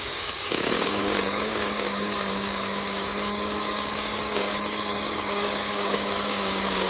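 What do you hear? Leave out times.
A cordless mini chainsaw (JPOWTECH, 21-volt battery) running and cutting through a thick branch. A steady electric motor hum sits over the noise of the chain in the wood.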